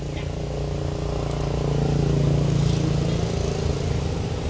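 A motor engine running with a steady hum, growing louder through the middle and easing slightly near the end.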